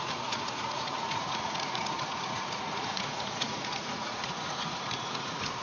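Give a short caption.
Recorded Class 33 diesel engine sound (Sulzer engine) from a DCC sound decoder speaker in an OO gauge Heljan model, fading as the locomotive passes and moves away. Small irregular clicks follow as the model wagons roll by on the track.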